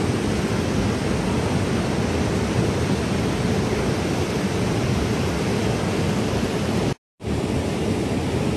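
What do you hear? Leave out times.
Steady rushing outdoor noise, strongest low down.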